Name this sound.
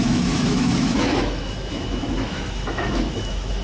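wok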